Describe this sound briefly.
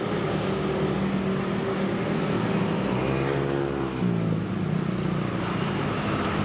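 A road vehicle's engine running close by, holding a steady hum.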